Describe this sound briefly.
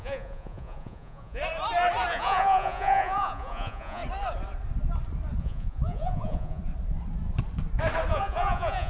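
Voices shouting and calling across an outdoor soccer field in two main spells, over a steady low rumble.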